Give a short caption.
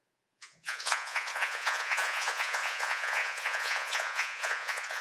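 A small audience applauding.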